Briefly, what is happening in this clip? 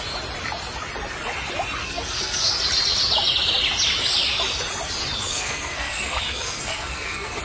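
Woodland ambience with birds chirping.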